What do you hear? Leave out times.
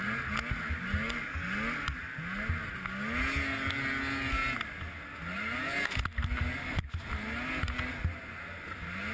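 Racing snowmobile engine revving up and down over and over.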